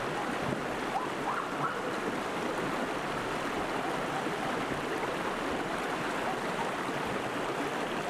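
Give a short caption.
Shallow rocky stream rushing steadily over stones.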